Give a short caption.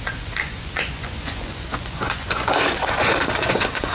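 Handling noise from a USB cable and a plastic power bank.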